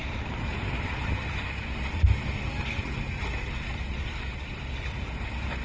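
Steady low rush of water and wind on a camera mounted at a moving boat's bow, with one sharp thump a little over one and a half seconds in.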